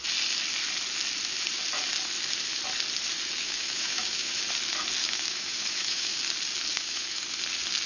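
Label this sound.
frying food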